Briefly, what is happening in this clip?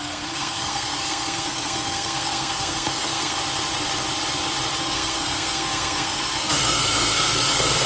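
Cordless drill motor running steadily while a Spyder Mach Blue bit cuts into oiled hard steel under light pressure.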